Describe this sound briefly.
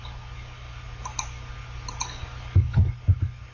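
Computer keyboard keys and mouse buttons clicking in short clusters as short words are typed into a program and confirmed, over a steady low hum.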